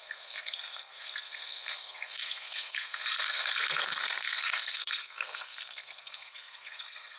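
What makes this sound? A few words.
bird bathing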